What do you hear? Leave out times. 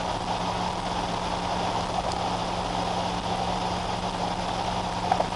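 Steady engine and tyre noise heard from inside a car's cabin as it cruises at highway speed, with a low steady hum under a road-noise hiss.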